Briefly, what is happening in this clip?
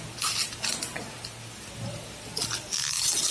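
White paper being folded and creased by hand.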